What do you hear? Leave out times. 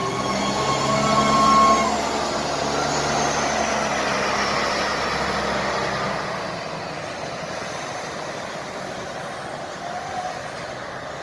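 Caterpillar 988H wheel loader's diesel engine running under load as the machine drives.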